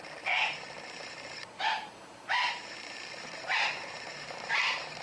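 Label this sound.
parrot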